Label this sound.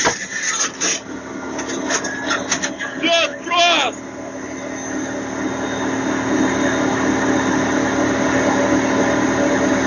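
armoured vehicle engine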